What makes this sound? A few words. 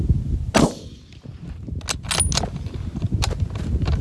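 rifle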